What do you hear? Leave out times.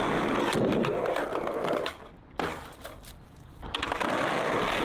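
Skateboard wheels rolling fast over rough pavement, with clicks and clacks from the board.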